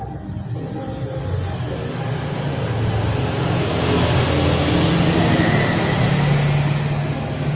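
A motor vehicle passing: a low engine hum that grows gradually louder over several seconds and eases off near the end.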